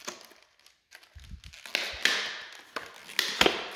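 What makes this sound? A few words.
packaging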